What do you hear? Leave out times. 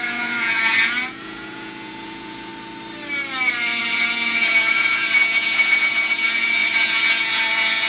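Dremel rotary tool running at high speed and grinding metal out of an aluminium AR-15 handguard clamp. Its whine sags and recovers in pitch as the bit bears into the metal.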